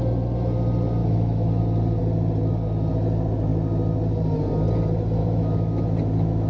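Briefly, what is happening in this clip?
Small crawler dozer's diesel engine running steadily, with its backup alarm beeping at an even pace, which signals the machine is travelling in reverse.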